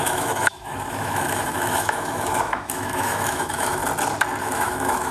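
Ice being shaved by hand against a metal blade into fine snow on a wooden board: a steady, rapid rasping scrape with a short pause just under half a second in.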